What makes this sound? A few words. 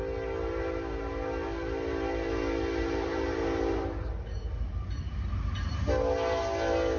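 train horn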